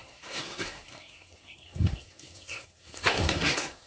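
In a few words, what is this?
quail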